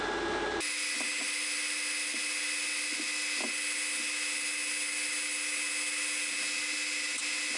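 Steady hum and hiss of a small motor that starts abruptly about half a second in, with a few faint ticks.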